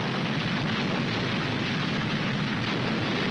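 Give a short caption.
Massed artillery barrage.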